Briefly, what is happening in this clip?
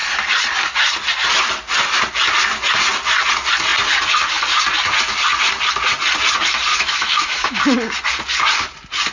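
A cat digging in a plastic litter tray of pellet litter: continuous rapid scratching and rattling of the pellets against the tray.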